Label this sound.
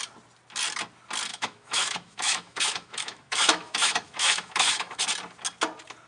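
ratchet wrench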